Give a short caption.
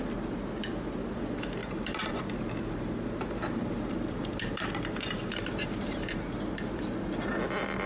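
Scattered light clicks and taps of the clear plastic cover of a KitchenAid 5KFC3516 food chopper being handled and turned over in the hands.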